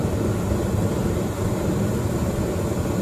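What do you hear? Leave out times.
Steady, loud rushing roar of a tall flame of powdered dry fuel being blown through a propane torch flame and burning in a column.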